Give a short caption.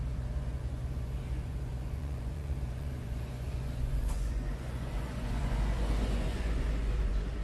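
Heavy diesel machinery running steadily on a construction site, a low drone.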